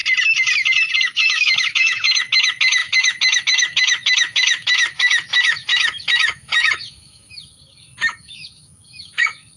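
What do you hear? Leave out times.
Grey francolins calling, a hunting lure call.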